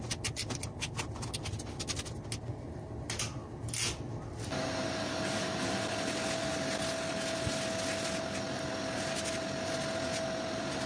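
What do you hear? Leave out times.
Small scrapes and clicks of a thin stick picking dust out of the slats of a plastic ventilation grille.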